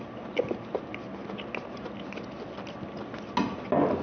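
A man chewing a bite of ribeye steak: faint, scattered small mouth clicks, then two sharper clicks near the end.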